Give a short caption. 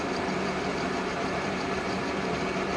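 Milling machine running at a slow spindle speed.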